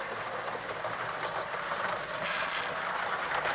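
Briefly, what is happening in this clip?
Model train running along the track: a steady rattling hum of small wheels and motor, with a few brief sharp noises along the way.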